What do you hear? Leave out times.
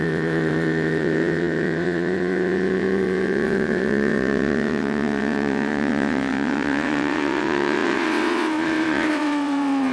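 Sport motorcycle engine heard onboard at track speed, with wind rushing past.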